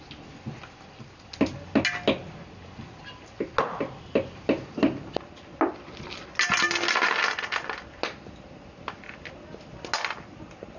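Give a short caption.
Walnuts being cracked open by hand: runs of sharp knocks, with pieces of shell clattering onto a metal tray.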